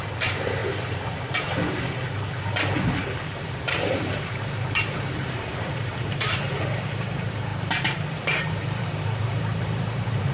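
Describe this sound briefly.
A long metal stirrer scraping and knocking against a large aluminium cooking pot as about 40 kg of beef is stirred in hot ghee and onions.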